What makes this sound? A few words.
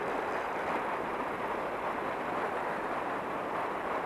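river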